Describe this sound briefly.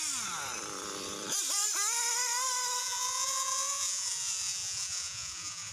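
RC buggy's motor revving up and down as the car is driven hard, its pitch rising with each burst of throttle and falling off between them.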